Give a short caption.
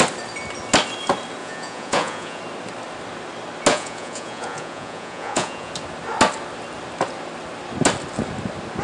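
Shawn Hatcher custom cleaver chopping into the edge of a wooden board.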